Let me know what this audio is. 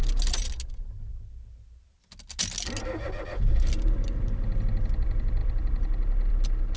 Sound effects > Vehicles
Car Engine Starting/Stopping
The sound of a car engine starting and stopping. Recorded with a 1st Generation DJI Mic and Processed with ocenAudio
car, engine, motor, starting, stopping, vehicle, vroom